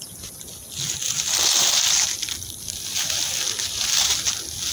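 Dry leaves and grass rustling and crackling as a kitten squirms on the ground under a hand, loudest about two seconds in and then softer, scattered crackles.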